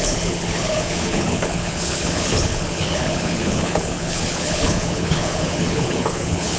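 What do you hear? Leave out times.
Automatic book-cover case-making machine running.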